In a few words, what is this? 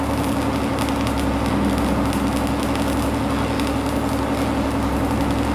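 welding arc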